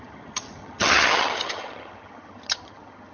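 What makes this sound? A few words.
revolver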